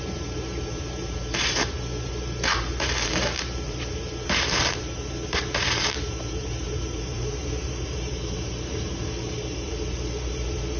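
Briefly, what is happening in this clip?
Flux-core wire welder striking short arcs on 16-gauge sheet steel.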